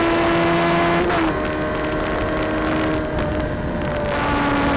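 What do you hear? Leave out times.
1997 Honda CBR1100XX Super Blackbird's inline-four, fitted with an Akrapovic racing exhaust, accelerating hard at high speed.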